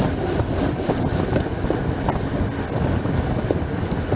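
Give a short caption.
Steady rush of wind on the microphone of a camera riding on a road bike at about 27 mph, mixed with the hum of tyres on tarmac.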